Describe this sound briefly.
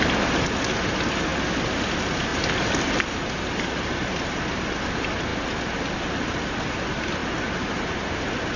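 Steady rain of a thunderstorm downpour, falling as an even hiss with no distinct thunder.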